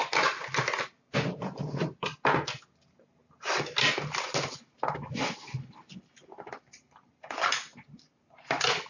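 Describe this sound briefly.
Upper Deck Stature hockey card pack being taken from its box and torn open.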